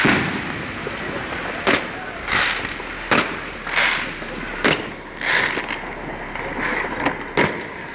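Fireworks and firecrackers going off in a steady run of sharp bangs and crackling bursts, about one or two a second.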